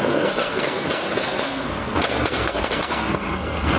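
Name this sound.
car exhaust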